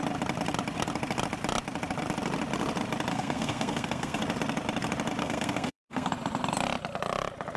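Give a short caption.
Mini bike engines running as a group rides along, loud and continuous.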